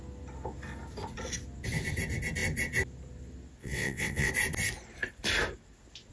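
Quick back-and-forth strokes of a small hand file rasping the edge of a small round part, in two bursts of about a second each, then a single sharp knock near the end.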